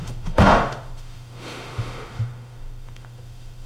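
A sharp knock about half a second in as the tarot deck is put down on the cloth-covered table, followed by a faint rustle and two light taps of cards being handled and slid on the cloth.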